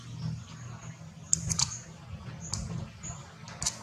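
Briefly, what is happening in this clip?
Small birds chirping.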